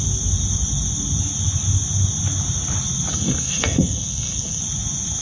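Crickets or similar insects chirring in a steady, high-pitched chorus, with a low rumble beneath and two sharp knocks about four seconds in.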